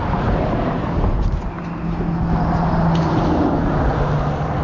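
Road traffic noise from vehicles crossing the bridge, with an engine hum holding one steady low note from about two seconds in.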